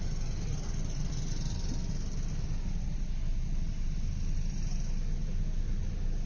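Road traffic and a car engine heard from inside a car in slow, congested traffic: a steady low rumble with an even hiss over it.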